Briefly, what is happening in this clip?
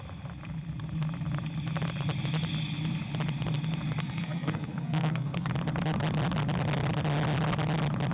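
Wind buffeting a bicycle camera's microphone while riding, a loud steady rush with a low hum.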